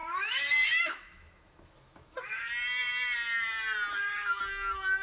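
Domestic cat yowling in two long, drawn-out calls. The first rises in pitch and breaks off about half a second in; the second starts about two seconds in and holds for about three seconds, sinking slightly in pitch.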